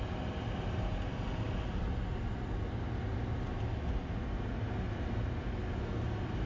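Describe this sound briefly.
Heavy diesel engine running steadily under load, a deep, even rumble.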